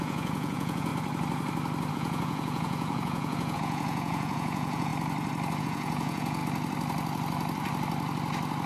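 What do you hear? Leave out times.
Single-cylinder diesel engine of a trailer-mounted sawmill running steadily under load, driving the circular saw as it cuts through logs.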